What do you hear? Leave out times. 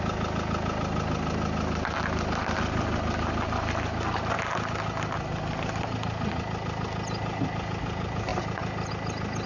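Car tyre slowly rolling over and crushing food on asphalt over a car's steady idling engine hum, with scattered crackles and squelches.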